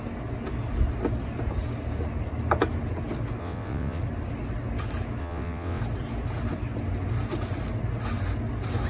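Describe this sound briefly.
Gasoline pouring from a can's spout into the fuel tank of a two-stroke cut-off saw, with a few light knocks as the spout and filler cap are handled, over a steady low hum.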